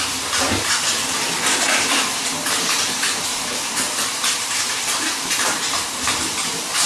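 Hot water from just-boiled noodles draining through a colander into a stainless steel sink, with the colander lifted, shaken and knocking against the sink and pans. A louder burst of noise comes near the end.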